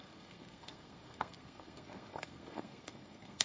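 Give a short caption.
Fatwood fire crackling.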